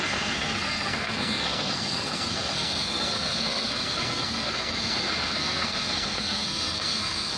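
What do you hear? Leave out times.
Aveling and Porter steam tractor hissing steam, a steady high hiss with no beat to it.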